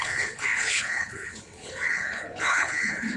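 Crows cawing: a series of short, harsh caws repeating about once a second.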